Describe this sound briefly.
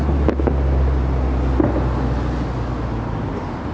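Aerial firework shells bursting, a rapid series of sharp bangs over a steady background noise.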